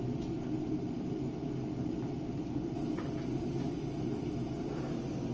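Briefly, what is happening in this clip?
Ridgid 18-volt hybrid forced-air propane heater running: a steady low rumble of the burner flame and the battery-driven fan blowing the heat.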